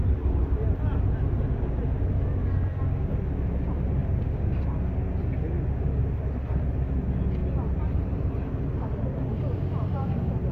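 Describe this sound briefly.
Ferry engine running with a steady low drone, under the chatter of a crowd of passengers close by.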